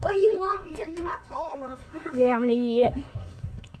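A child's voice crying out in wordless yells that end in a held, steady cry, with a low thump near the end.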